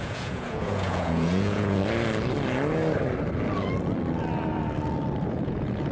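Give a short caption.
Rally car engines revving hard, one car after the other.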